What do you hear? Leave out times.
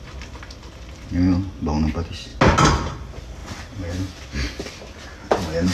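Indistinct voices talking.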